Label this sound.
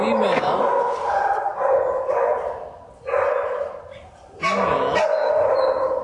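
dog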